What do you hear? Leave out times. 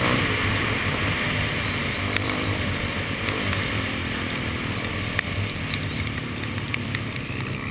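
Quad (ATV) engine running hard at speed, its pitch rising and falling as the throttle opens and closes and gears change, with occasional knocks from the machine jolting over ruts.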